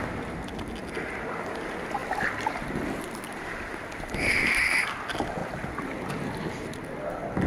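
Kayak paddle dipping and splashing, with water sloshing steadily around the hull. There are two louder splashes, one about halfway through and one at the end.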